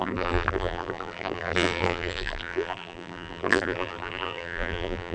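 Slow footsteps wading through shallow pond water and weeds: irregular sloshing and splashing with a few soft low thumps.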